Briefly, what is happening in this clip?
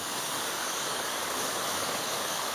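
Sea surf washing over a rocky shoreline.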